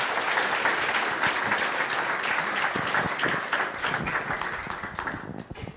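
Audience applauding, thinning out about four and a half seconds in and dying away a second or so later, with a few last stray claps.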